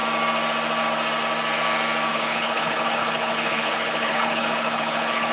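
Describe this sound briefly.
The motor drive of an MDF rose engine lathe running steadily through a full cutting circuit of a guilloche basket weave pattern. It makes a constant machine whine made of several steady tones.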